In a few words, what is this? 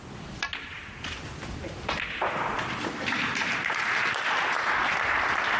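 applause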